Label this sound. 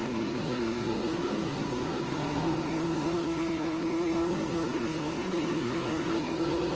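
engine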